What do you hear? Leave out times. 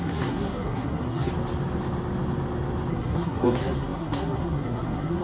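Steady low hum of room background noise.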